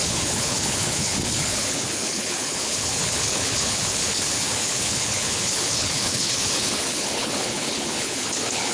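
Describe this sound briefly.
Heavy thunderstorm downpour: rain falling in a steady, dense hiss.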